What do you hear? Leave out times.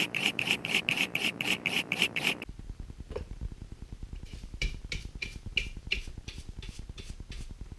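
StewMac fret-beveling file rasping in rapid, even strokes along the ends of stainless steel frets on a maple guitar neck.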